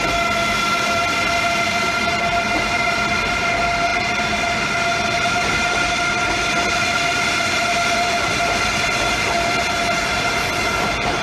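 Eurostar Class 374 high-speed train moving slowly through the station approach, with a steady high-pitched whine over a low rumble of wheels on rail.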